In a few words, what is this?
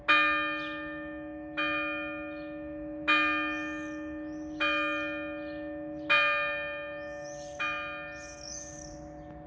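church bell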